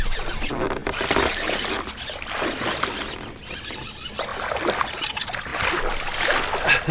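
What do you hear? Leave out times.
Birds singing faintly in the background.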